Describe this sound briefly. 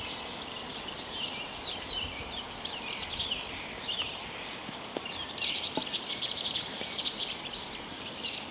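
Wild songbirds chirping and twittering throughout, with a couple of sharp clicks of metal camping gear being handled.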